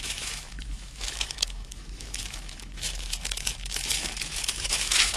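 Thin Bible pages being leafed through by hand: irregular paper rustling and crinkling as pages are turned, with a louder rustle near the end. A steady low hum runs underneath.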